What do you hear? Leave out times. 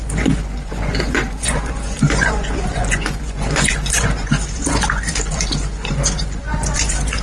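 A man eating rice, fried chicken and vegetables with his fingers: close, irregular chewing and mouth smacks, with scattered small clicks of fingers and food against the plate.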